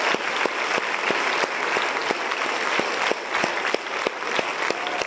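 Church congregation and choir applauding, a dense, even spread of many clapping hands with individual sharp claps standing out.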